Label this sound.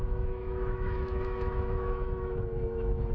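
train horn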